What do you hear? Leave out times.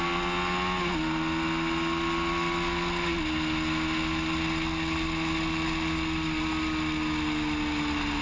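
Sport motorcycle engine running hard at track speed.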